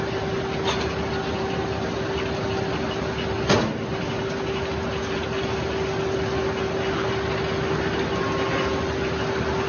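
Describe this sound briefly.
Circular sawmill running and sawing poplar logs: a steady mechanical drone with a held tone, broken by a few sharp knocks.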